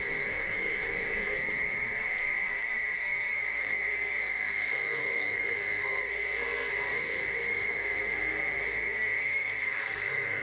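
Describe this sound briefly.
Wood lathe spinning a large wooden blank at 800 RPM with a steady high whine, while a gouge cuts into the face of the blank with an on-and-off hiss.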